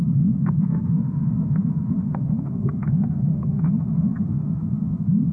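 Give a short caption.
Aquarium water ambience: a steady low rumble with scattered faint clicks.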